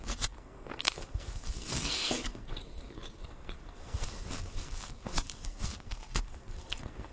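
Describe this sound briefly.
A person biting into and chewing a flaky egg-yolk and meat floss pastry close to the microphone, with many irregular sharp crunches and mouth sounds.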